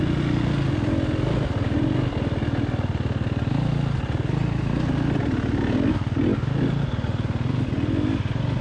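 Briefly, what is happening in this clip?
The 2022 KTM 300 XC-W's single-cylinder two-stroke engine runs at low revs while the bike is ridden slowly.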